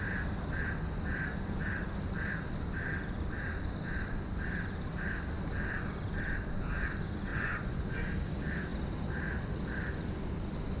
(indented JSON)
{
  "title": "Parktown, Johannesburg, South Africa - frogs in the gardens hum over Jozi...",
  "date": "2016-11-08 22:20:00",
  "description": "listening to the nightly hum of Jozi from a beautiful roof-terrace over the gardens of Parktown...",
  "latitude": "-26.18",
  "longitude": "28.02",
  "altitude": "1695",
  "timezone": "GMT+1"
}